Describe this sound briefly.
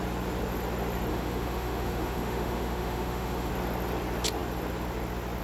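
50W CO2 laser engraver-cutter running a cutting pass at 60% laser power around an engraved wooden board: a steady mechanical hum and whir.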